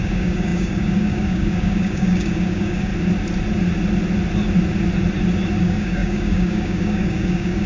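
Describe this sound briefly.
Steady cockpit noise of an Airbus A319 on approach: a constant rush of airflow over a low, even hum.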